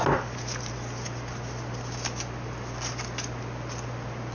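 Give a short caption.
Masking tape being pulled and torn into strips by hand.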